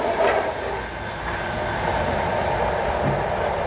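Passenger train running over the level crossing. The last coach passes in the first second, then the train's rumble fades and settles to a lower steady noise as it moves away.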